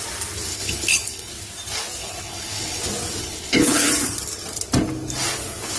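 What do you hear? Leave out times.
Oil sizzling under a paratha frying on a flat griddle (tawa), freshly oiled. A steel spatula presses and scrapes the paratha against the pan, giving a string of sharp metal knocks and scrapes over the hiss.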